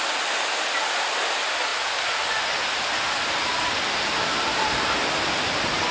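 Steady outdoor ambient noise: an even rushing hiss with no distinct events.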